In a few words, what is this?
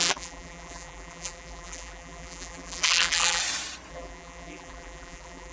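static noise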